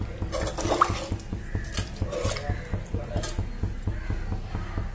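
Chicken gravy with water coming to the boil in an open aluminium pressure cooker: bubbles pop and spatter at irregular moments over a low, steady hum.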